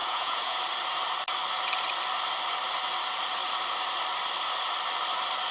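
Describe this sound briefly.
Venison slices sizzling on the wire mesh of a tabletop gas grill, mixed with the steady hiss of its gas burner.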